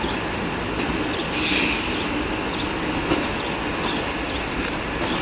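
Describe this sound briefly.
Railway track maintenance machine running during a slow shunting move.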